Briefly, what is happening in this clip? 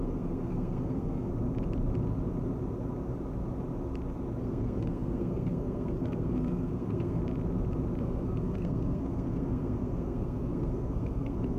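Steady low rumble of a car driving on the road, tyre and engine noise heard from inside the cabin.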